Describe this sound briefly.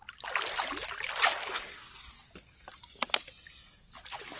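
River water splashing and streaming off a mesh shrimp trap as it is hauled up out of the water.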